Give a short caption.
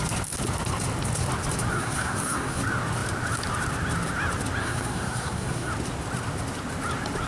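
Horse trotting on arena sand footing, its hoofbeats soft and rhythmic.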